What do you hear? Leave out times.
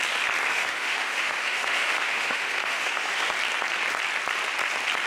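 Concert audience applauding, a dense steady clapping that carries on without a break.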